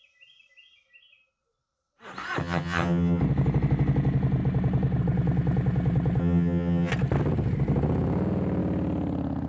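A touring motorcycle's engine starts about two seconds in, catching after a brief crank. It then idles loud and lumpy through its dual exhaust, and revs up as the bike pulls away near the end.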